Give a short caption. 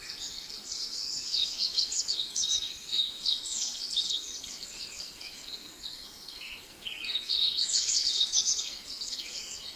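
Dense chorus of many small birds chirping.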